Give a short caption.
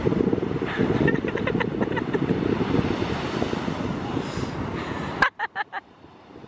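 Wind buffeting the microphone over breaking ocean surf, a steady low rumbling noise.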